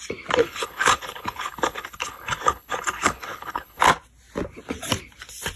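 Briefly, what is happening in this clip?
Cardboard smartphone boxes and their paper and plastic inserts handled by hand: scattered rustling, scraping and light clicks and taps.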